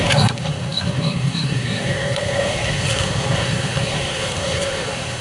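Electric outrunner motor and propeller of a model Tiger Moth biplane in flight: a faint, steady whine that dips slightly in pitch about three and a half seconds in. A low rumble stops about half a second in, and there are a couple of faint clicks.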